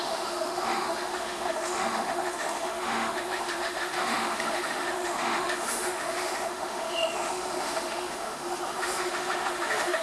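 Great blue heron chicks giving a faint, rapid clacking chatter of begging calls as the parent feeds them at the nest. A steady hum runs underneath.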